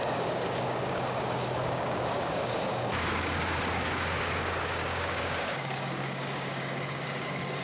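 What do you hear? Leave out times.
Tracked armoured vehicles moving along a road: a steady low engine hum under a broad rushing noise.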